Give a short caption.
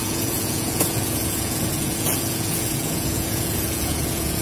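Steady mechanical hum and hiss, with one constant low tone and a few faint clicks.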